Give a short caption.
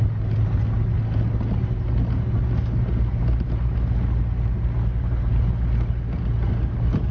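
Vehicle cruising at a steady speed, heard from aboard: a constant low engine drone with road and wind noise.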